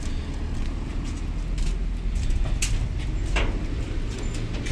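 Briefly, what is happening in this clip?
Outdoor street ambience: a steady low rumble of traffic.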